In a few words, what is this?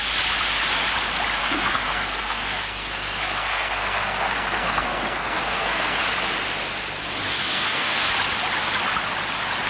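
rain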